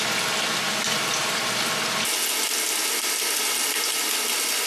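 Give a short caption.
Tofu slices frying in oil in a pan, a steady sizzling hiss. The sound changes abruptly several times, with quieter kitchen sounds, a few light ticks and a few short high chirps in the later part.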